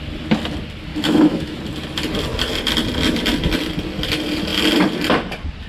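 Rope running over a box truck's roof edge with rough creaking and scraping as a heavy Night Scan Chief light tower is lowered by hand. Several sharp knocks as the hanging unit bumps the truck's side, the loudest about a second in and again near the end.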